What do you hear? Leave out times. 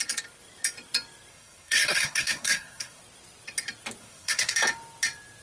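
Irregular sharp metallic clicks and ticks, some in quick clusters, as a puller is tightened on a stuck bearing housing in an Evinrude 9.9 outboard's lower unit gearcase and the seized part creeps loose.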